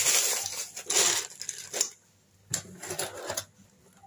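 A clear plastic bag of small metal mount parts being handled and set down: the plastic crinkles and the parts inside clink in a few short bursts, the loudest in the first second and a half.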